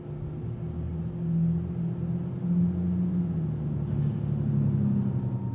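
Steady low mechanical hum, engine-like, that swells slightly about one and a half seconds in.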